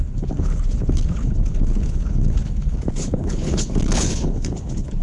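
Off-road 4x4 driving over a rutted dirt track, heard from inside the cab: a steady low rumble of engine and tyres, with a cluster of knocks and rattles about three to four seconds in as the vehicle jolts over bumps.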